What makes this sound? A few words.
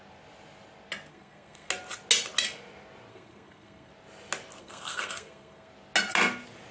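knife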